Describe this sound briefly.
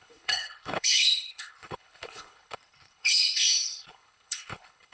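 Close-up eating sounds from a bowl of chicken noodles.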